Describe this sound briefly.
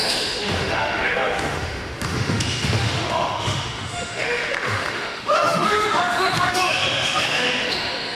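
Live sound of an indoor basketball game: a basketball bouncing on a hardwood court among players' shouts, echoing in a large gym.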